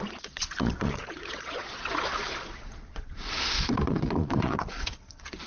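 Kayak paddle knocking and bumping against a plastic sit-on-top kayak hull, a string of irregular knocks and clicks, with a short rush of splashing water a bit past halfway.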